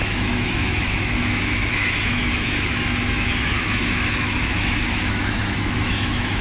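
Steady background hum and hiss of a fast-food restaurant's dining room, with a low steady tone and no distinct events.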